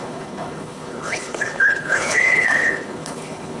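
A person whistling one soft, thin note for about a second and a half, wavering and then rising slightly, starting a little over a second in. Faint sticky clicks come from slime being worked in the hands.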